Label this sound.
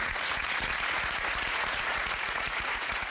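audience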